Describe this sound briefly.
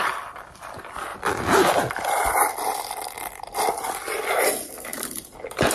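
Zippers on silicone pencil cases and pouches being worked, and their fillings shaken and tipped out into slime: crackly rustling and scraping that comes in bursts with short pauses between.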